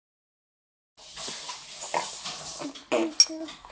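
An eight-month-old baby making short babbling vocal sounds, starting about a second in, with a sharp click about three seconds in.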